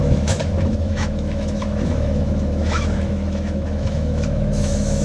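Boat's outboard motor running steadily at trolling speed, a constant low drone, with a few light knocks.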